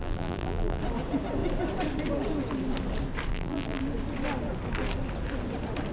Levoča, Levoča, Slovakia - Morning on Master Paul's Square
Quiet sunny morning on Master Paul's Square in Levoča. A mess in nearby St. Jacob's church is comming to an end - church doors open, people are walking home and chatting.
Prešovský kraj, Východné Slovensko, Slovensko, 15 September 2021